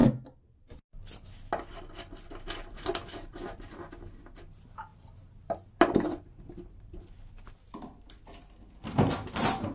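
Cordless drill driving a screw, stopping just under half a second in. Then clicks and scrapes of a light bulb and a glass jar being fitted over a wall-mounted lampholder, the loudest scraping near the end.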